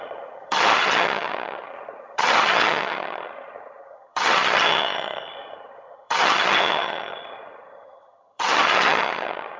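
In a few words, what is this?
rifle gunshot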